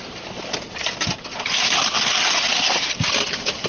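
Close eating noises from a burrito being handled and chewed: a crackly rustle of the wrapper with wet mouth sounds, lasting about a second and a half through the middle, with a few faint clicks around it.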